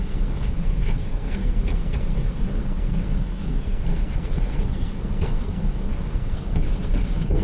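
Bristle brush strokes of oil paint on a small textured painting panel: faint scratchy strokes in short runs, over a low steady hum.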